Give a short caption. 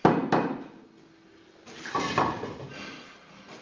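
Sharp knocks and clunks of hollow clay walling blocks being handled and laid.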